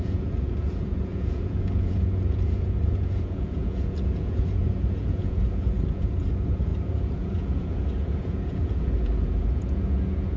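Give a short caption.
A parked pickup truck's engine idling, heard inside the cab: a steady low rumble with a constant hum.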